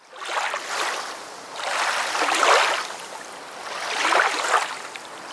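Rushing water like waves washing in: three swells of water noise about two seconds apart, each building and then fading.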